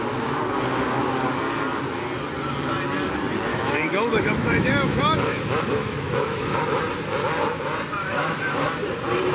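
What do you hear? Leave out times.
A pack of winged outlaw karts racing on a dirt oval, their small engines running hard and rising and falling in pitch as they go through the turns.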